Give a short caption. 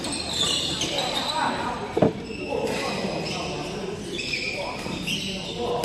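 Badminton rackets striking a shuttlecock in a rally, sharp pops at irregular intervals throughout, echoing in a large hall, with voices in the background.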